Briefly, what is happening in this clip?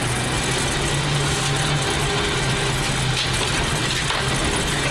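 Toyota Celica GT4's turbocharged four-cylinder engine running hard inside the cabin at rally stage pace, its note rising and falling through the gears. A constant hiss of tyres on loose gravel runs underneath, with stones clicking against the underbody.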